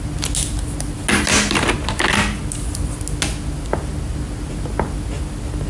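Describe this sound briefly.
Felt-tip marker rubbing faintly on paper while colouring in.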